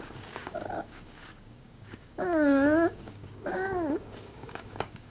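Beagle puppy giving two drawn-out whining cries, the first longer and louder, the second a shorter rising-and-falling one a second later. Faint scratches and clicks from the mesh backpack it is pawing come between.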